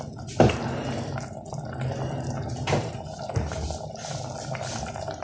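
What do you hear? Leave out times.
Thick chickpea curry bubbling as it simmers in an aluminium pot, a steady crackle of small pops with two sharper pops.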